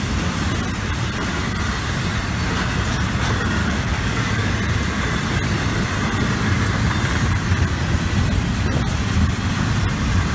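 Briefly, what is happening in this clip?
Florida East Coast intermodal freight train's double-stack and trailer cars rolling past close by: a steady, loud rumble of steel wheels on rail with faint scattered clicks.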